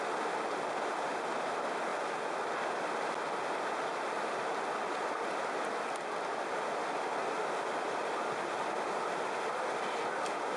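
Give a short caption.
Whitewater rapid rushing steadily, a dense even roar of tumbling water.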